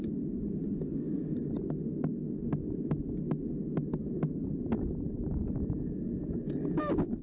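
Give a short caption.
Wind buffeting a bicycle-mounted camera's microphone as the bike rides through traffic, with frequent clicks and rattles.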